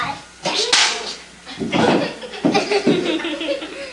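Children talking and laughing in a small room, with one sharp smack about a second in.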